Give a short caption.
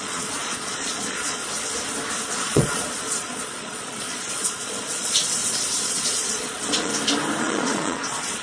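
Handheld shower head spraying water onto a Shetland sheepdog's long, soapy double coat, rinsing out the shampoo, with a steady hiss of spray and splashing.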